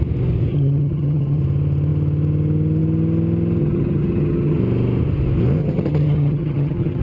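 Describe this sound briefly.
Chevrolet LS6 V8 in a Nissan 240SX, heard from outside the car, revving up and dropping back again and again as the car accelerates through the gears and slows.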